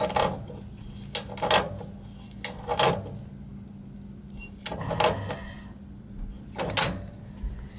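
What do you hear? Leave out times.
Steel pipe wrenches clinking, knocking and scraping against threaded gas pipe fittings as the joints above a water heater's gas control valve are tightened.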